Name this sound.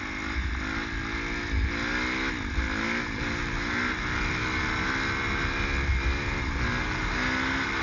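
dirt bike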